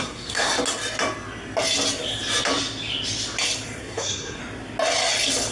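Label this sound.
spoon and pan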